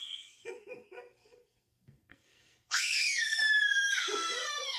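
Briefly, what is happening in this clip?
A toddler's high-pitched squealing laughter.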